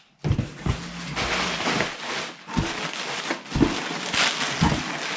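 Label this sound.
plastic wrapping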